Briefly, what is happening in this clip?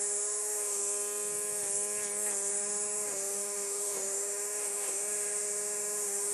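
Craftsman 60-volt cordless string trimmer running at full speed: a steady, loud electric-motor whine with the hiss of the spinning nylon line, dipping briefly in pitch a few times as the line cuts into grass.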